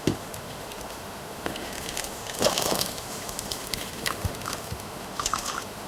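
Boiling water poured in a thin stream into a stainless steel pot over beaver tails to scald them. The trickling and splashing is faint, with a few brief louder clicks and knocks, the biggest about half a second and two and a half seconds in.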